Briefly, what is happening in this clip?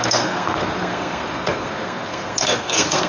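Thin metal strips clinking, scraping and clicking irregularly as they are pressed and fitted into a batik stamp block's metal frame with a pointed hand tool.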